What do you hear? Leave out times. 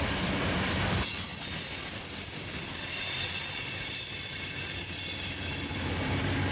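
Covered hopper cars of a freight grain train rolling past, their wheels squealing in high, shifting tones over steady rail noise and some clickety-clack.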